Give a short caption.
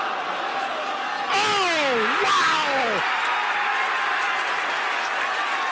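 A golf gallery roaring and cheering as the ball drops into the cup.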